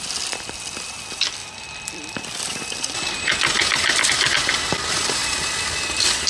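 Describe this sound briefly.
Electric pole-mounted olive harvester working in an olive tree.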